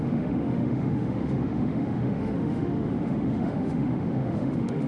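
Steady cabin noise heard from a window seat of an Airbus A321-211 on final approach: a constant deep rumble of its CFM56 engines and the air rushing past the fuselage, at an even level.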